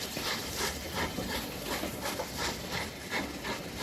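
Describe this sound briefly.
Steam locomotive pulling a train away, its exhaust chuffing in sharp regular beats that come faster and faster as it gathers speed.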